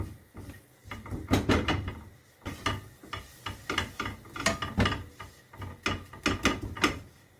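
Spatula scraping and stirring flour and butter around a non-stick frying pan in quick, irregular strokes, as the flour is fried in the melted butter for a white sauce.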